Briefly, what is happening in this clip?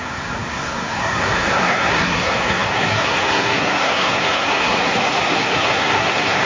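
Electric locomotive and a long rake of grain hopper wagons passing close by.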